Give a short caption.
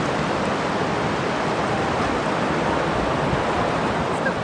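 Ocean surf washing steadily.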